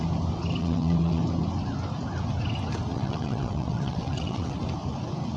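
Steady low outdoor background noise, with a faint short high note repeating about every two seconds and a few light clicks.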